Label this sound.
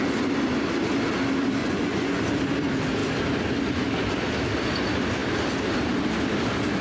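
freight train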